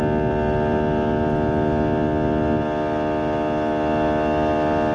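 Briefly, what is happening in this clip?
Airbus A320 engines heard inside the passenger cabin during the climb after takeoff.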